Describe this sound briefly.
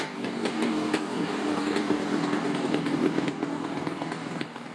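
A 1989 Kawasaki KX500's single-cylinder two-stroke engine running with a crackling exhaust. It holds a steady fast idle.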